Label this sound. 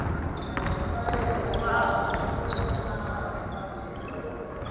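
voices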